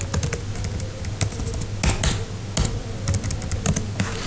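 Typing on a computer keyboard: a run of key clicks, with three louder clicks about two seconds in.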